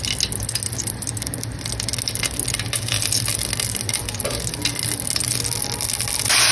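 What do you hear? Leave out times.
Ghee in a pot crackles faintly.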